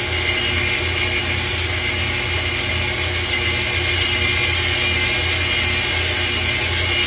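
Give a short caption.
KitchenAid Ultra Power tilt-head stand mixer running at a steady speed, its beater turning through cream cheese batter in a stainless steel bowl: an even motor whir over a low hum.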